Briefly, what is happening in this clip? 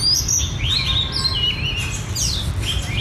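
Oriental magpie-robin singing.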